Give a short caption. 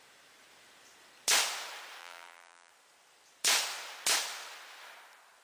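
Three gunshots.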